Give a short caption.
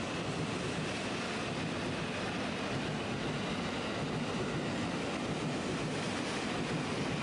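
JR Musashino Line 209-series electric commuter train running along the platform.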